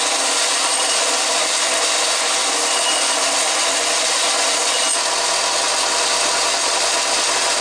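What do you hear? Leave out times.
Bench grinder's wire wheel running with a rusty axe head held against it, scrubbing off the rust.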